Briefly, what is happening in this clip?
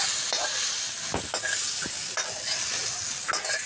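A metal spatula scraping and knocking against a metal kadai (wok) as cooked vegetables are scraped out of it into a bowl, with a series of sharp, irregular knocks.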